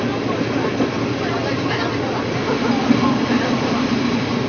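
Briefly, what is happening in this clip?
Berner Oberland-Bahn narrow-gauge passenger train running steadily, heard from inside the carriage: a continuous rumble of the running gear, with a few sharp clicks spread through it.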